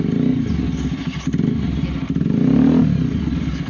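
TVS Apache RTR 160 4V's single-cylinder engine running through an aftermarket performance exhaust, its note swelling and dropping back about three quarters of the way in.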